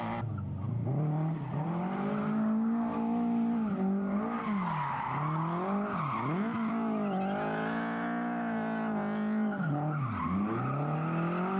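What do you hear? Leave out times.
Rally car engines revving hard, the pitch climbing and dropping sharply with each lift and gear change.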